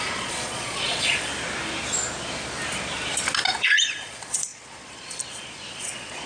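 African grey parrots giving soft calls, then a loud burst of short, sharp clicks and a brief gliding squawk a little past halfway, followed by a few softer clicks.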